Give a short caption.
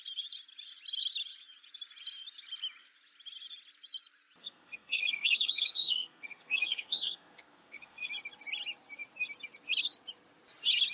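Lesser whistling ducks calling: rapid, overlapping high whistled chirps from several birds in quick succession.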